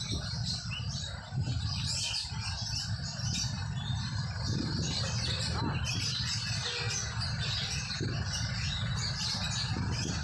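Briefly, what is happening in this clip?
Many caged songbirds chirping and twittering in short, overlapping calls, over a steady low rumble of street traffic.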